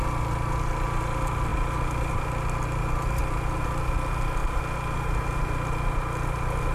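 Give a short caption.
Motorcycle engine running steadily while riding along, a low rumble with a steady high whine over it.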